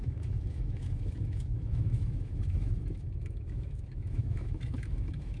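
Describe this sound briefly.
Inside a car cabin driving slowly over a rough gravel flat: a steady low rumble of tyres and engine, with scattered small clicks and rattles.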